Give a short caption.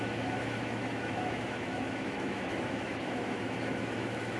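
Steady running noise of a passenger train heard from inside the carriage as it travels at speed, the wheels rolling on the rails. A low hum comes and goes through it.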